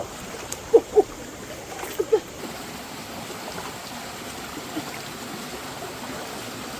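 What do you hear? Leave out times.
Stream water running steadily, broken by clusters of sharp splashes and hollow plops as a wicker basket and hands are worked in waist-deep water.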